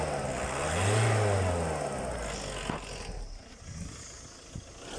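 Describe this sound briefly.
Skoda Octavia 2.0 TDI (BMM) four-cylinder turbodiesel revved up and down repeatedly from idle: two revs early, a short lull near idle.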